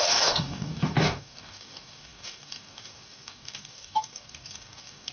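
A spoon scraping through fried rice in a pan in a short rush of noise, then one sharp clink of metal about a second in, followed by a few faint small ticks.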